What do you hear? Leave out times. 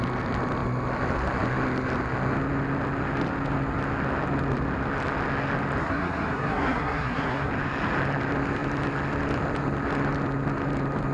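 GWS Beaver RC plane heard from its onboard camera in flight: the Mega 16/15/8 electric motor spinning an APC Slow Flyer 10x7 propeller at a steady throttle, a low propeller hum with a thin higher tone over it, and wind rushing over the microphone.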